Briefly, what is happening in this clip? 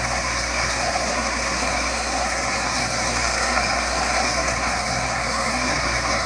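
Crawler bulldozer's diesel engine running steadily at an even pitch as the machine pushes soil with its blade.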